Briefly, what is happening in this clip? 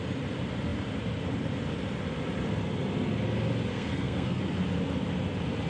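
Engines of a police motorcade passing close by, motorcycles and SUVs running steadily as they roll past.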